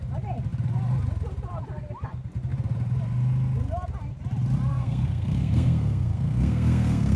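Small motorcycle engines running close by, getting louder in the second half as the bikes pull off. Voices chatter faintly over them.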